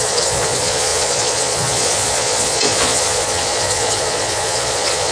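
Crumb-coated baby corn pieces deep-frying in hot oil in a nonstick pan: a faint, steady sizzle. About halfway through there is one sharp click as metal kitchen tongs touch the pan to stir the pieces.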